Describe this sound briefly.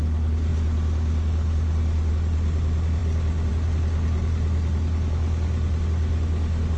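Cessna 152's four-cylinder Lycoming O-235 engine and propeller running steadily at low taxi power, heard from inside the cockpit as a loud, even, low drone.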